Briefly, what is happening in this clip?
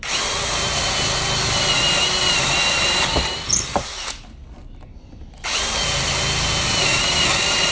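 Einhell 18 V cordless brushless drill/driver boring holes into hard angico wood in drill mode.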